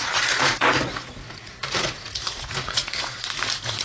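Foil blind-bag toy packaging crinkling as it is handled and pulled open, with a couple of louder crackles within the first second, then lighter scattered crinkling.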